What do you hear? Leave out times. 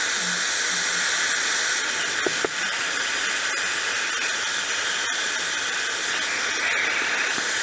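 Handheld MAP gas torch burning with a steady hiss while its flame heats a 304 stainless steel rod for bending.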